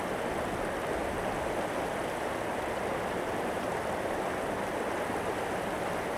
瑞美村, Rueisuei Township - Stream
On the embankment, Stream, The sound of water
Zoom H2n MS+ XY
Rueisuei Township, 河堤便道